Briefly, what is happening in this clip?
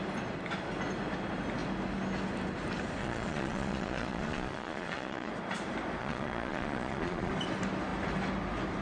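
A train moving through the station: a steady rumble with an even drone underneath, and wheels clicking over the rail joints.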